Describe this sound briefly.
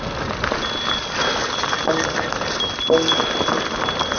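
GT Zaskar carbon hardtail mountain bike clattering over a trail: a run of small knocks and rattles.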